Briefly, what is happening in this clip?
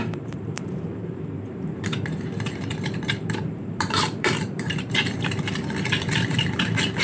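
Metal spoon stirring ground spices into a thick white mixture in a bowl, scraping and clinking against the bowl in quick, irregular strokes.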